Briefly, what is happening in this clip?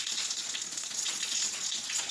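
Water from a spout (pancuran) pouring and splashing into water-filled tubs: a steady hiss of falling water broken by many small irregular splashes and drips.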